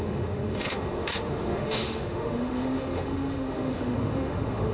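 Steady low rumble of a passenger ferry's engines heard on board, with a few sharp clicks around one and two seconds in.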